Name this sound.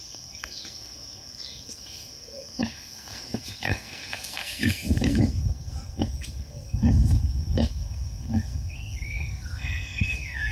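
pig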